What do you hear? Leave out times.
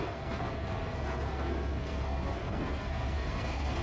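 KiHa 47-series diesel railcar pulling into a station platform.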